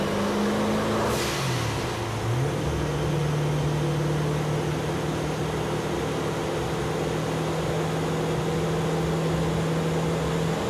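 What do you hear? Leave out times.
Twin-turbo 427 cubic-inch LSX V8 of a Hennessey HPE1000 Camaro running fast and being revved several times, its pitch climbing and falling, with a short hiss of air as some of the revs drop.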